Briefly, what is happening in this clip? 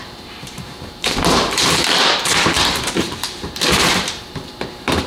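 A cardboard shipping box being cut open and unpacked: irregular scraping, tearing and rustling of cardboard and packing foam, with a few sharp knocks.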